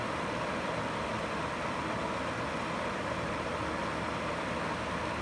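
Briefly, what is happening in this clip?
Steady background hum and hiss, even throughout, with no distinct clicks or knocks.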